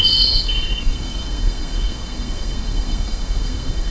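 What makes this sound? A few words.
bird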